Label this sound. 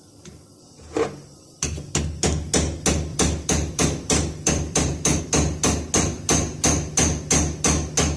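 hammer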